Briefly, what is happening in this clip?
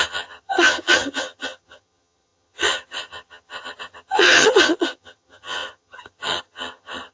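A young female voice sobbing and crying.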